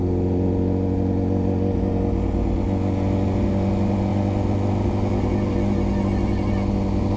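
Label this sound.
motorcycle engine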